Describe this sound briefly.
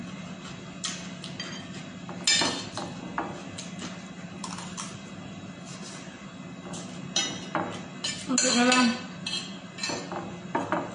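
Metal spoon and fork clinking and scraping against a ceramic plate while eating, in irregular short strokes.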